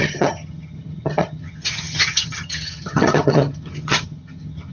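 A crumpled sheet of paper being handled over a canvas: crinkling and rustling, with a few sharp crackles near the start and a cluster of them about three seconds in. A steady low hum runs underneath.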